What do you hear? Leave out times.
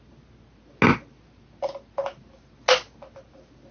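Scattered plastic clicks and taps as an Amana washing machine's drain pump is handled and fitted together by hand.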